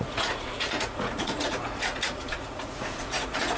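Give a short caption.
Irregular small clicks, knocks and rattles of power-supply cables and plastic connectors being handled and pulled loose inside a Dell Dimension 9200 desktop case, as the old power supply's wiring is disconnected.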